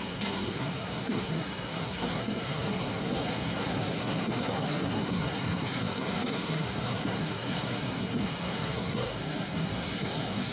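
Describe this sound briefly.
Freight train of car-carrier wagons loaded with vans rolling steadily past.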